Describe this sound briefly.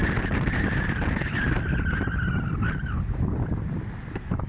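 Steady rumble of a moving bus heard from on board, with wind on the microphone.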